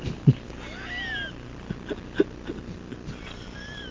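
A faint animal call: one short cry that rises and falls about a second in, and a brief chirp near the end, among a few light knocks.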